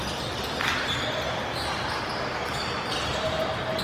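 Basketball bouncing on a hardwood gym floor in a large indoor hall, over a steady background of voices and gym noise.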